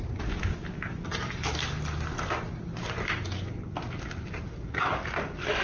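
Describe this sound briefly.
Irregular footsteps and scuffs on a concrete floor strewn with broken rubble, with knocks from a handheld phone.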